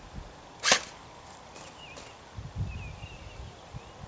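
One short, sharp snap about a second in from a CYMA AK47 airsoft electric rifle firing a single shot.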